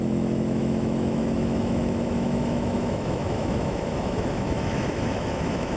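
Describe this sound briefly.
Motorcycle riding at cruising speed: the engine runs steadily under heavy wind rush on the microphone.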